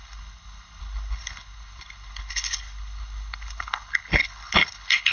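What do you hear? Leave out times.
Scattered clicks and scrapes from handling a small corked glass vial and a plastic eyeshadow compact.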